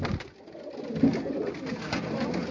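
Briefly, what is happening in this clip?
Many domestic pigeons cooing together without a break, a dense overlapping murmur of low calls. A few short thumps cut through it.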